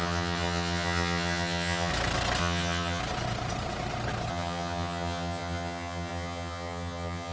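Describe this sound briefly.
Isuzu Elf truck's 4JG2 four-cylinder diesel engine idling steadily.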